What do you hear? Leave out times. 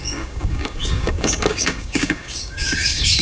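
Water pump pliers clicking and scraping against a spring-loaded hose clamp on a heater hose, with scattered small metallic clicks and rustling over a low rumble.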